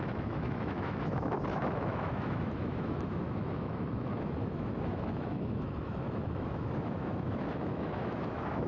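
Wind rushing over the microphone of a phone carried on a moving motorcycle: a loud, steady roar of wind noise, with the motorcycle's running and road noise mixed in underneath.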